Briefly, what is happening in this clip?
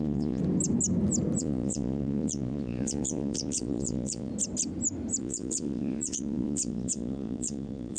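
Common linnet nestlings begging.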